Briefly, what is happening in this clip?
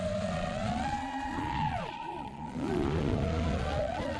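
Brushless motors and three-blade props of a 5-inch FPV quadcopter (Turnigy 2205 2300KV motors) whining.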